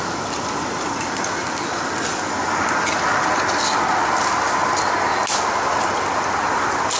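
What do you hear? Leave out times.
Small kindling fire crackling as it catches.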